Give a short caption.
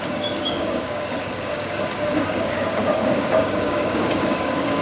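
Rail noise building steadily louder.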